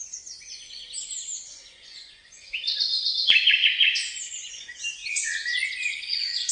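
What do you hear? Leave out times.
Several songbirds singing and calling over one another, a near-continuous chorus of high chirps and trills with a few short lulls.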